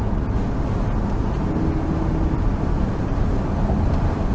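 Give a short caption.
1970 Chevrolet Monte Carlo's V8 engine running steadily at freeway speed under continuous road and wind noise.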